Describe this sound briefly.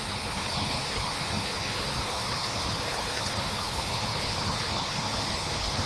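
Caterpillar 568 tracked forest machine running at working speed, its diesel engine and hydraulics driving the grapple and swing as it handles logs.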